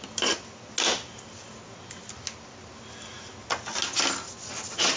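Hard plastic handling sounds: a plastic speed square and a plexiglass sheet moved and set down on a tabletop, giving a handful of sharp clicks and knocks. The loudest knock comes about a second in, and a quick cluster of clicks follows near the end.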